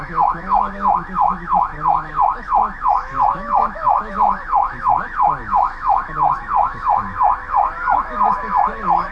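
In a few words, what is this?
siren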